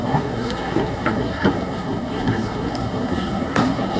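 A pitched baseball hitting the catcher's leather mitt: one sharp pop near the end, over steady background chatter from the crowd.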